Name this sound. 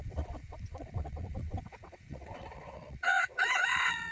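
chicken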